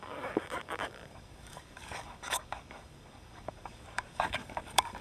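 Close handling noise: an irregular string of small clicks, taps and short scrapes from fishing gear being handled right next to the microphone, the sharpest clicks near the end.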